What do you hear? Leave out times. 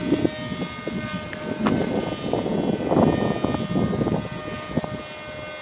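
Zagi flying-wing RC model plane's motor and propeller whining at a steady pitch, growing fainter as the plane climbs away, with recurring bursts of low rumbling noise.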